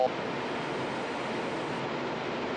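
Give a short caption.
A single cockpit aural alert tone in a Gulfstream 200 flight deck.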